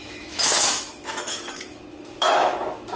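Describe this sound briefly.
Plasma cutter hissing steadily as it cuts through a steel bumper.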